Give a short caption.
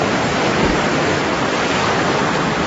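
Lake Superior waves washing and breaking against a rocky shore: a steady rush of surf that gently swells and eases.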